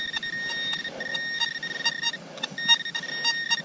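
Metal detector sounding a steady high beep that cuts in and out, signalling a buried metal target in the dug hole. Small clicks and faint scraping from a hand digger in the soil run underneath.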